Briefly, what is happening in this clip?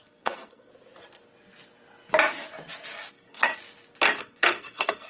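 Hand tools and a wooden block being moved about and set down on a hard work board.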